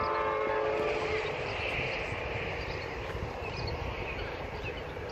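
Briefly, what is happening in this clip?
Diesel freight locomotive air horn sounding the grade-crossing signal as the train approaches: two long blasts, a short one.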